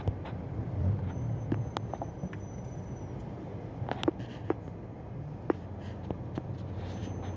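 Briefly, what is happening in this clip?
Car in slow stop-and-go city traffic heard from inside the cabin: a steady low engine and road rumble.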